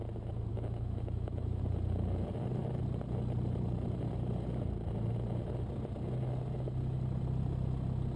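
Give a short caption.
Cessna 175's piston engine and propeller running at low taxi power, heard from inside the cabin as a steady drone.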